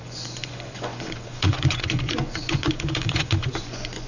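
Computer keyboard typing: a few scattered keystrokes, then a quick, dense run of them from about one and a half seconds in, easing off near the end.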